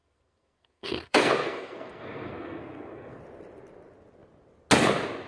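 Two shots from an AR-15 pistol firing 5.56 rounds, about three and a half seconds apart, each very loud and followed by a long rolling echo that dies away.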